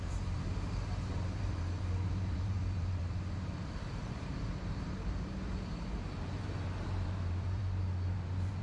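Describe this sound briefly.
Street traffic noise dominated by a steady low vehicle engine hum, over a general wash of city street sound.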